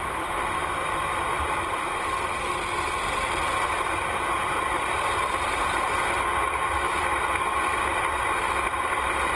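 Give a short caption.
Engine running steadily at idle, heard from on board a light modified pulling tractor as it is towed behind a farm tractor.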